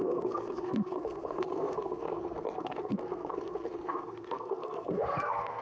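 Swimming pool heard from below the surface through an underwater camera: a steady muffled hum with scattered bubbling clicks and gurgles.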